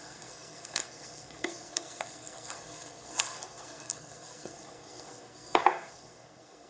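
Plastic cling wrap being stretched over and pressed onto a disposable aluminium foil tray: scattered crinkles and clicks, with a louder double crackle about six seconds in.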